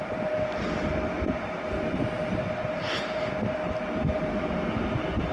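Electric trains at a station: a steady whine over a low rumble, with scattered light clicks and a short hiss about two and a half seconds in.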